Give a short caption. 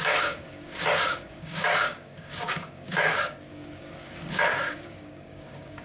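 Kitchen knife chopping an onion on a wooden cutting board.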